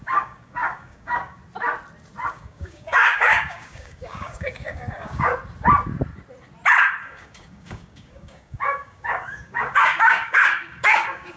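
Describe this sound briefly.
Young Australian Shepherd barking over and over in quick runs of short, sharp barks, a few of them louder, in excited play during training.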